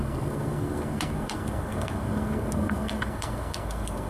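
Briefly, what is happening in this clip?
Small metal brake parts clicking and ticking irregularly as a Shimano Deore cantilever front brake is fitted and adjusted by hand.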